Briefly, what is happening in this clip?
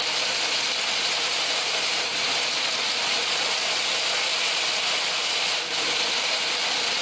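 Three small air-cooled single-cylinder engines coupled into a homemade three-cylinder unit, running together at a steady speed on a test run. They make a loud, continuous clatter.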